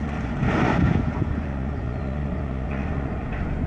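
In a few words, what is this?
engine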